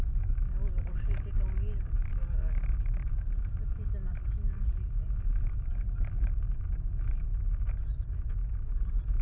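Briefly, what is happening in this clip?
Car driving slowly on a rough, patched lane, heard from inside the cabin: a loud, steady low rumble of tyres and engine, with frequent short knocks and jolts from the uneven surface.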